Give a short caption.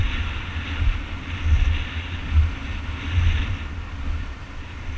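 Wind buffeting the action camera's microphone in a gusty low rumble, over the steady hiss of skate wheels rolling on asphalt.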